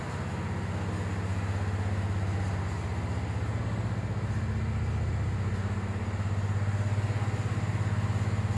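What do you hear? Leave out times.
An engine running steadily with a low, pulsing note.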